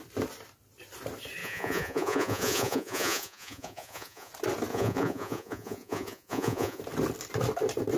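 Cardboard packaging and plastic wrapping rustling and knocking as a camera box's inner compartments are opened and rummaged through by hand, in irregular bursts with short pauses between.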